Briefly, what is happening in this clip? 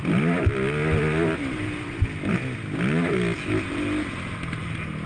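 ATV (quad) engine revving hard on a dirt track, its pitch climbing and dropping over and over as the throttle is opened and closed through the gears, with a few sharp knocks from bumps and stones.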